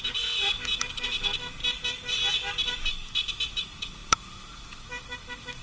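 Vehicle horns honking in rapid stuttering beeps, loudest in the first half and weaker again near the end, over road and engine noise. A single sharp click about four seconds in.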